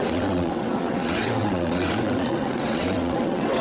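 A bicycle on a generator stand being pedalled, its rear wheel and drive whirring steadily, with a low hum that comes and goes with the pedalling. Children's chatter echoes in a busy gym behind it.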